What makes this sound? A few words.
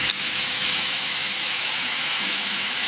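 frying steak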